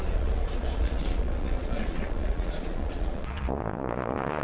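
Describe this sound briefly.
Steady low rumble of an airport apron bus's engine, heard from inside the bus.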